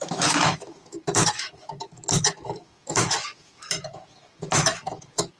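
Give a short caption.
Large steel tailoring scissors snipping small cuts into blouse fabric: a quick, irregular series of short, crisp snips with brief pauses between them.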